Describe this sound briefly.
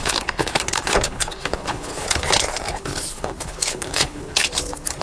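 Clear plastic protective wrap being peeled off a tablet and crinkled in the hands.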